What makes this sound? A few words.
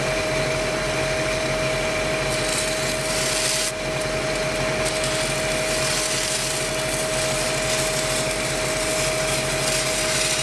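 welding arc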